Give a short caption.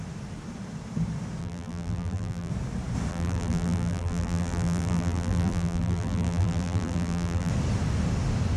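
Steady rush of ocean surf with wind buffeting the microphone, a heavy low rumble throughout.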